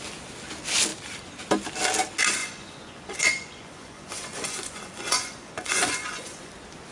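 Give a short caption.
Steel shovel blade scraping bark off a log in runs of quick strokes with short pauses between, now and then giving a sharp metallic clink.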